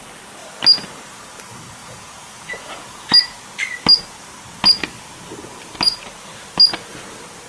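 Paradox LCD alarm keypad giving a short beep with a click at each key press, six presses spaced irregularly about a second apart, as a six-digit serial number is keyed in.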